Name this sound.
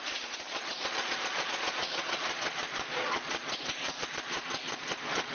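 airsoft gun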